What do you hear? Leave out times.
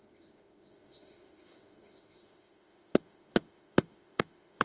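Wooden-framed bow saw cutting through a thin log resting on a stump.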